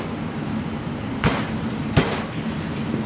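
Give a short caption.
A stainless steel meat pounder striking beef medallions on a plastic cutting board, flattening them into steaks: about seven thuds at an uneven pace.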